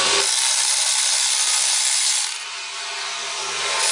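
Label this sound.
cordless ratchet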